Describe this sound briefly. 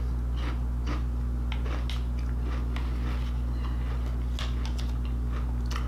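A man chewing and crunching mouthfuls of cereal, with scattered sharp clicks and scrapes of a plastic spoon in a plastic bowl, over a steady low hum.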